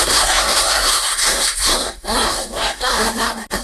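Chalkboard eraser wiping a blackboard in repeated strokes: a rough rubbing hiss with brief breaks between strokes.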